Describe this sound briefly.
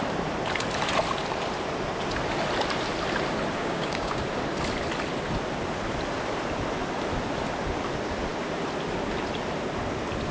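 Steady rush of sea surf washing over a rocky shore at a strong high tide.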